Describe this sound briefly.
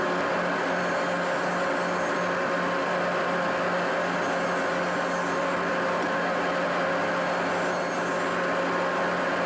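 Table saw running steadily while wood boards are ripped into thin strips. A higher hiss of the blade cutting comes and goes as each board is pushed through.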